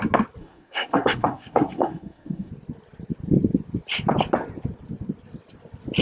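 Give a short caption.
A bee smoker's bellows squeezed again and again, puffing smoke over the frames, heard as bursts of quick puffs and clicks with short pauses between the bursts.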